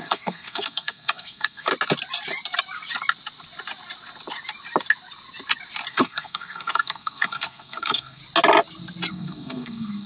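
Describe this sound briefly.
Irregular small clicks, taps and metallic rattles of a brass clock movement being handled and worked loose inside a wooden mantel clock case.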